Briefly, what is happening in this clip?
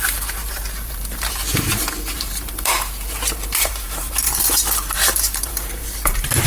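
Metal handcuffs being handled: scattered light clicks and clinks.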